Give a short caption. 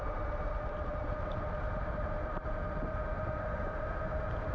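Aniioki A8 Pro Max e-bike's electric hub motor whining under full throttle at about 30–38 mph.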